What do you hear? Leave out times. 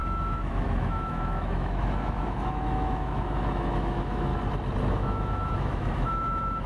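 A mixer truck's Cummins 10-litre straight-six diesel runs while the truck manoeuvres.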